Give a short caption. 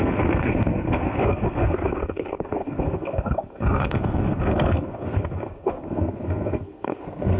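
Muffled rush and gurgle of river current heard by a GoPro underwater on the riverbed, inside its waterproof housing, rising and falling in surges. Frequent knocks and scrapes run through it as the housing shifts against stones and sand.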